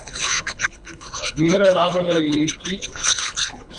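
A man speaking into press microphones in short phrases with pauses. A rasping, hissing noise fills the first second or so before his next phrase.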